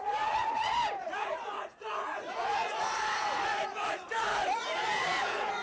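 A crowd of young men shouting and cheering together, many voices overlapping, with one brief lull a little over one and a half seconds in.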